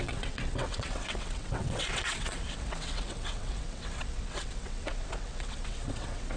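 Sheets of printer paper handled and pulled apart, rustling, with scattered light taps and a louder rustle about two seconds in.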